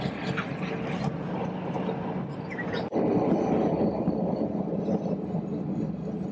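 Road and engine noise inside a moving car's cabin: a steady rushing drone that breaks off abruptly about three seconds in and again near the end, where voices chattering take over.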